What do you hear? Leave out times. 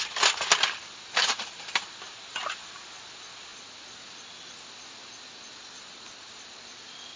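Stainless steel nesting cookware clinking and scraping as the pieces are pulled from a canvas backpack and separated, with fabric rustle.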